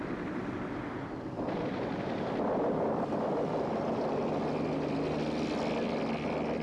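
A steady engine drone under a thick hiss of noise, with a faint rising whine near the end.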